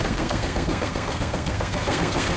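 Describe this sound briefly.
Steam traction engine running under belt load, driving a threshing machine, with a fast, even beat of exhaust chuffs.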